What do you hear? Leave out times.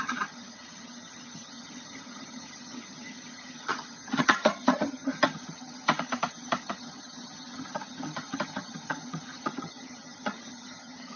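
Dishes being washed by hand under a running kitchen tap in a stainless steel sink.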